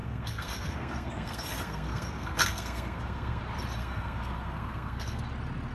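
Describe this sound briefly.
Natural-gas-powered McNeilus AutoReach side-loading garbage truck running steadily at low speed. Short sharp knocks and clanks come now and then.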